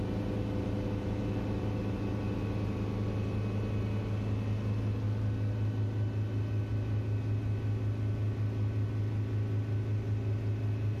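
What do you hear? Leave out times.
Steady in-cabin noise of a Hughes 300 light helicopter in flight: the piston engine and rotor give a loud, unchanging low hum with a fast, even beat.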